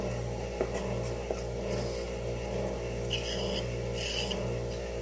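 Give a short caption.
Flat paintbrush stroking black acrylic basecoat across a small canvas, faint scratchy brushing in short strokes.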